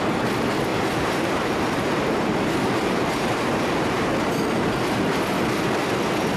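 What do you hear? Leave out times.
R188 subway train on the 7 line pulling into an elevated station: steady noise of steel wheels running on the rails.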